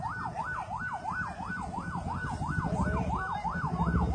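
An emergency vehicle's siren in a fast yelp, sweeping up and down about three times a second, over a low rumble that swells near the end.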